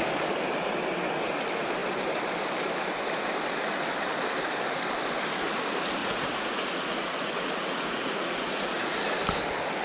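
Shallow river water running steadily over a stony riffle, with a few light clicks near the end.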